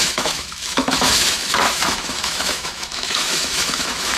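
Plastic bags and packaging crinkling and rustling as items are handled, with a few sharp knocks.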